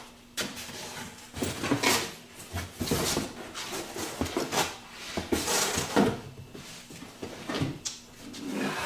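Someone rummaging through bags and gear: irregular rustling, with knocks and scrapes as things are moved around.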